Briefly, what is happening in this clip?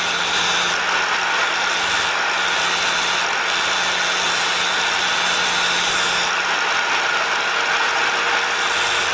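Angle grinder running steadily with a twist drill bit held against its abrasive disc, grinding the bit's cutting lips sharp; the grinding hiss comes and goes as the bit is touched to the wheel and lifted away.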